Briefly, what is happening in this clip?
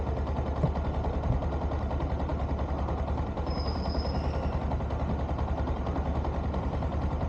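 Yamaha dual-sport motorcycle engine idling steadily, with a few sharp clicks over it.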